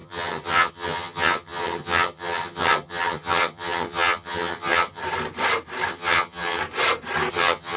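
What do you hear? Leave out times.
Sandvik crosscut handsaw cutting across a softwood board in steady, evenly spaced strokes, with one short break soon after the cut starts.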